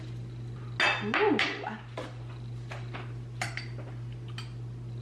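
Metal spoon clinking and scraping against a small ceramic ramekin: a quick cluster of sharp clinks about a second in, then a few lighter single taps.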